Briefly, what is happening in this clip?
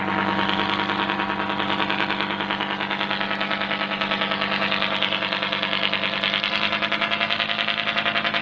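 Simulated diesel ship-engine sound for an RC boat, running steadily like a heavy engine at low revs.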